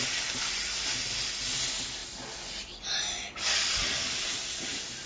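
A child blowing hard through pursed lips, acting out the wolf blowing the house down: a loud breathy whoosh in three breaths, a long one of nearly three seconds, a short puff, then another long blow.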